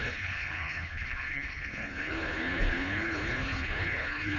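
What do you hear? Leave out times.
Vintage motocross motorcycle's engine heard from on board, its pitch climbing and dropping back again and again as it accelerates and changes gear along the dirt track, over a steady hiss of engine and wind noise on the microphone.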